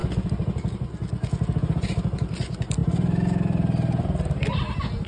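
A motorcycle engine running with a fast, even pulse, swelling louder for about a second between three and four seconds in.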